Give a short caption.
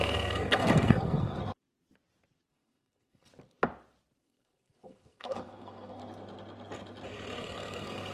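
Bench drill press running, its Forstner bit boring into a maple board.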